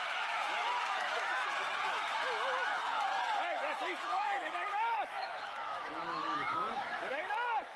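Many voices shouting and talking over one another at a football game, players, coaches and spectators mixed into a din with no single speaker clear. The din thins in the second half, leaving a few separate voices calling out.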